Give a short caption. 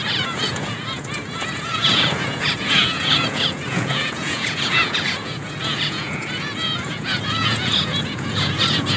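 A cage colony of zebra finches calling: many short chirping calls from many birds overlapping in a constant chatter.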